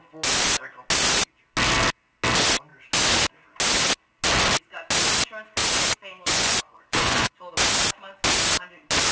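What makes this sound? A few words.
static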